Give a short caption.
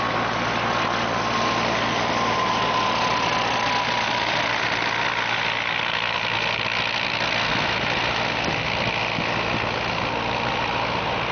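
Small single-engine propeller plane's engine droning steadily as it comes in to land.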